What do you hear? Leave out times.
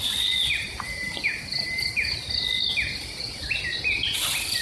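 Outdoor ambience of birds calling in quick, repeated chirps and short whistles over a steady, high insect trill, with a few brief bursts of noise.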